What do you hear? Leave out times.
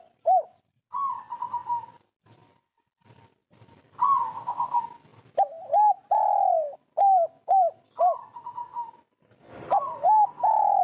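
Spotted dove singing its 'kuk 3' coo.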